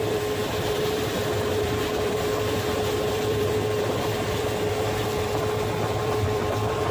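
Small boat's outboard motor running at a steady cruising speed, a constant hum under an even rushing noise.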